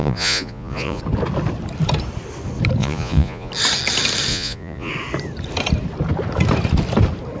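Fishing reel cranked under load in uneven clicks and ratcheting while fighting a hooked fish on a bent rod, with water slapping the boat's hull. A brief rush of noise comes about three and a half seconds in.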